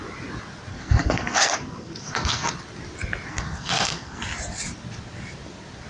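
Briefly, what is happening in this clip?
Handling noise from a small plastic container being moved over a tub of water.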